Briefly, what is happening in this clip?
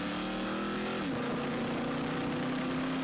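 Car engine accelerating.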